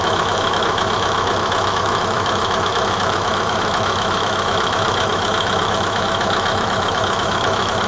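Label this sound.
diesel railcar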